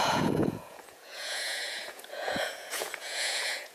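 A person breathing hard while walking downhill, about four breaths roughly a second apart, the first the loudest.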